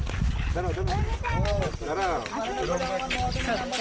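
Indistinct voices of people talking at a distance, with wind rumbling on the microphone for about the first two seconds.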